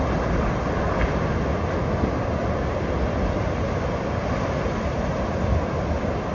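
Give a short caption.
Ocean surf washing and breaking, with wind on the microphone adding a low rumble.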